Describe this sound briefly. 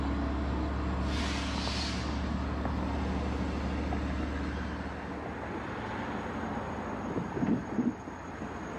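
Diesel engines of a Jordan spreader, powered by a Detroit Diesel, and its pushing locomotive running at idle: a steady mechanical hum with several held tones.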